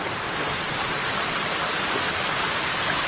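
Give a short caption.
Steady rushing of a small forest stream and waterfall over rocks.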